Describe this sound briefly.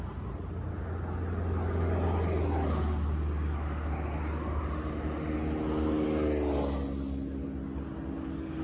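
Road traffic: cars passing one after another, each swelling and fading, some with an engine note that falls in pitch as it goes by.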